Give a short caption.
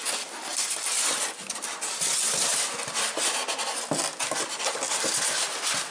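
Polystyrene foam packaging insert being handled, scratching and rustling against itself and the box, with a few light knocks as small rubber feet are taken out and set down.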